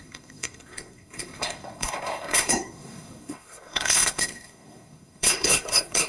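Aluminum mount block and bolt hardware being handled on a steel truck frame: scattered light metallic clicks, one sharp clack about four seconds in, then a rapid run of small clicks and rattles near the end.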